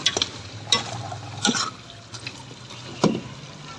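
Metal ladle scraping and knocking against the side of a pressure cooker as chicken and potatoes are stirred while being fried (bhuna), with a faint sizzle underneath. There are several sharp knocks, irregularly spaced.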